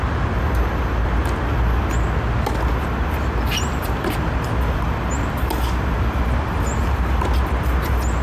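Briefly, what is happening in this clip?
Tennis rally: sharp pops of the ball being struck by rackets, alternating between near and far ends, over a steady low hum of road traffic.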